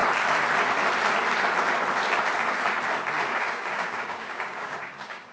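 Audience applauding, dying away over the last couple of seconds and stopping near the end.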